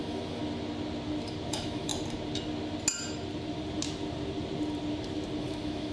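A small glass bowl clinking and clicking as sticky slime is worked over it by hand: about half a dozen sharp clicks, the loudest about three seconds in, over a steady low hum.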